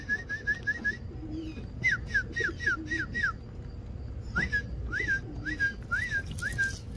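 A songbird singing in phrases of repeated clear whistled notes: a fast run of short rising notes, then about six slower falling notes, then several notes that rise and fall.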